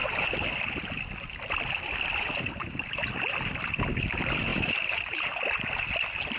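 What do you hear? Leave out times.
Paddling a small kayak on choppy open water.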